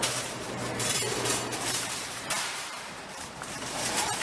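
Clinking and rattling with repeated sharp knocks over a steady low hum that fades about halfway through: the general noise of a busy store entrance.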